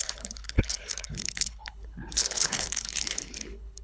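Clear plastic packet of plastic beads crinkling as it is handled, a run of small irregular crackles.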